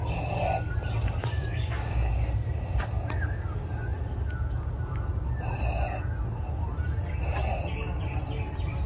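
Steady high-pitched chorus of insects chirring, with a low rumble underneath and a few faint short chirps.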